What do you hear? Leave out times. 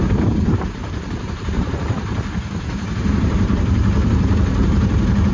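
Tuk-tuk (auto-rickshaw) engine running steadily as it drives, heard from inside the passenger cab.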